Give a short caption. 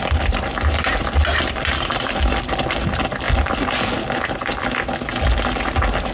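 Cooking at a pot of braised flounder.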